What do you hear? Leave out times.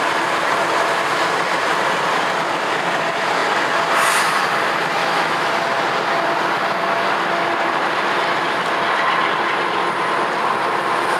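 Empty coal cars of a long freight train rolling past with a steady rumble and clatter of wheels on rail.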